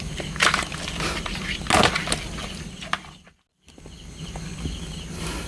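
A hand rummaging among live fish and crabs in a plastic basin: wet handling noise with a few sharp knocks, the loudest about one and a half seconds in. The sound cuts out completely for about half a second past the middle.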